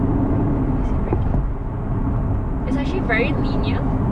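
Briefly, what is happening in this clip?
Interior noise of a 2019 Aston Martin DB11 V8 under way.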